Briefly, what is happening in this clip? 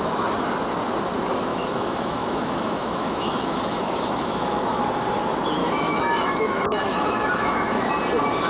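Interior of a commuter train car in motion: a steady, loud rumble of wheels and running gear on the track.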